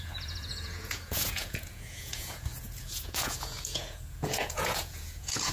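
Footsteps crunching over broken plaster, tile and wood debris on a floor: a handful of irregular crunches and knocks, the loudest near the end.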